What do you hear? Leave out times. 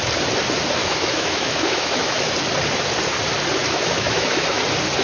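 Small shallow creek running over rocks: a steady, even trickle and babble of water.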